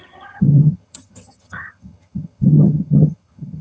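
A few sharp clicks and soft dull thumps of a computer being handled at the presenter's microphone while slides are advanced, with thumps about a second in and a cluster near three seconds.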